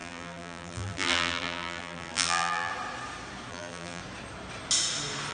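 Gym weight equipment clanking: three sharp clanks, about half a second in, a second and a half later and near the end, each ringing briefly, over the steady background noise of a gym.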